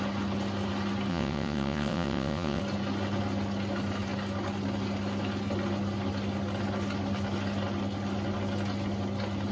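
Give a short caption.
Beko washer-dryer turning wet laundry through soapy water in its drum, water sloshing over a steady low machine hum.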